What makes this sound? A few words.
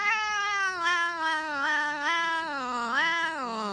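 cat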